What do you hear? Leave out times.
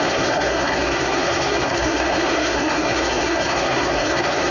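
An engine running steadily at idle: an even, unchanging mechanical hum.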